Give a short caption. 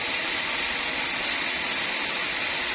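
Band sawmill blade sawing lengthwise through a hard acacia log, with the saw running at a steady, even noise and a hissing edge.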